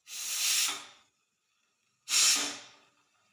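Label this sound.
pressure cooker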